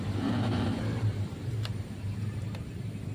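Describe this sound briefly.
Steady low motor hum.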